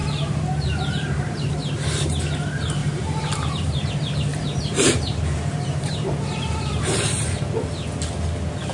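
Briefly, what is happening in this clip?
Birds chirping and calling over and over, over a steady low hum, with a few short knocks.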